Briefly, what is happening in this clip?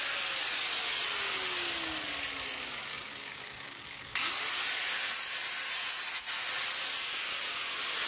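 Handheld angle grinder running steadily against a stamped metal sheet, grinding down spots to prepare the surface for paint.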